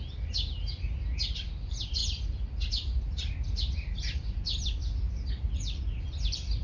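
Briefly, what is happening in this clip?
Small songbirds chirping.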